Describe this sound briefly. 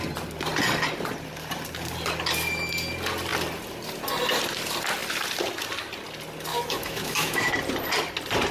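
Excavator engine running under an irregular clatter of knocks and clinks as demolition rubble breaks and falls.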